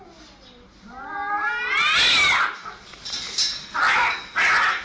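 A cat giving one long, drawn-out meow that rises and then falls in pitch, starting about a second in. Near the end come two short, harsh, noisy bursts.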